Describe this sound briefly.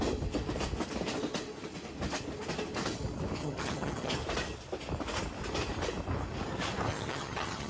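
Passenger train running, heard from an open carriage window: a steady rumble of wheels on the rails with many sharp clicks and clacks.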